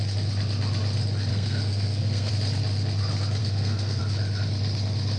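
Homemade compressor prototype running steadily: a loud, constant low hum with a fast mechanical chatter.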